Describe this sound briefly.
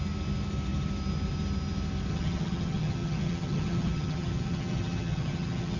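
Helicopter in steady flight: a loud, unchanging low rotor and engine drone with a few steady high whining tones over it.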